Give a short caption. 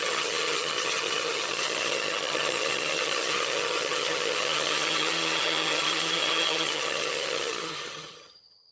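Electric blender grinding fresh red chillies and bird's eye chillies into paste.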